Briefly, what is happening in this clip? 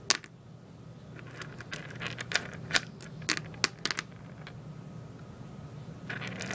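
Fingers stirring through a pile of Mike and Ike Italian Ice chewy candies on a tabletop, the candies clicking and rustling against each other and the surface. The sound comes in faint bursts with short pauses between.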